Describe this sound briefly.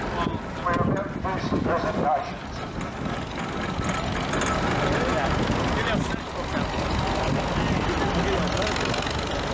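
A steam road roller running close by, with indistinct voices of people around it.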